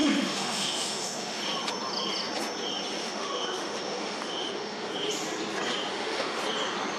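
Forest insects calling: a steady high-pitched drone with a short chirp repeating about every two-thirds of a second, over a soft hiss of background noise.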